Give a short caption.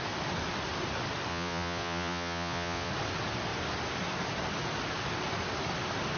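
Steady, even hiss of falling water.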